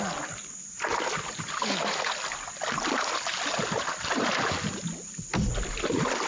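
A hooked fish thrashing and splashing at the surface right beside a kayak as it is reeled in, with irregular bursts of splashing and one sharp knock about five and a half seconds in. A steady high-pitched whine sits underneath.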